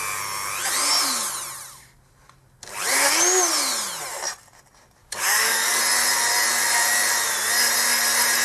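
Dremel rotary tool running with a small brush bit, scouring corrosion and muck out of the bottom of a motorcycle front brake master cylinder bore. It runs in three spells: two short ones whose whine rises and falls in pitch, then a steady run of about four seconds from the middle on.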